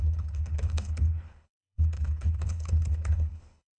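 Typing on a computer keyboard: a quick run of key clicks, broken by a short silent gap a little before halfway, over a steady low hum.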